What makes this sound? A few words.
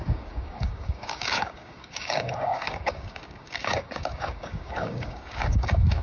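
panda chewing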